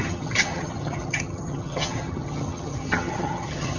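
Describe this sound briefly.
A person chewing chicken wings with the mouth closed, soft wet mouth clicks spaced through it over a steady low hum.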